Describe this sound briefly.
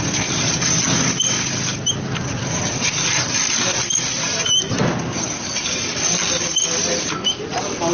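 A knife blade grinding against a large cord-driven abrasive sharpening wheel.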